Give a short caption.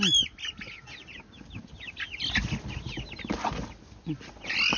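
A group of young chickens peeping and chirping, many short high calls overlapping throughout.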